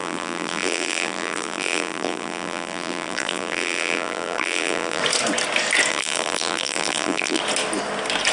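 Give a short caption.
A kitten's paws splashing and slapping at the water in an electric cat drinking fountain: irregular small splashes and drips, with a few short rushing bursts.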